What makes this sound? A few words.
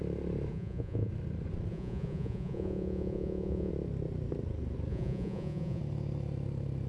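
motorcycle engine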